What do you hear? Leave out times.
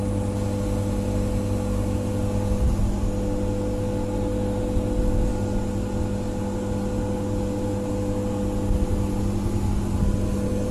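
Steady hum of a coffee vending machine running, made of several held tones.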